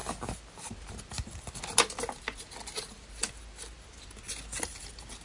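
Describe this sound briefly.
Folded paper leaflet being unfolded and paged through by hand: faint, irregular rustles and crinkles of paper.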